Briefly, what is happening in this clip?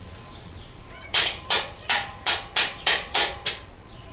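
Hammer tapping on metal.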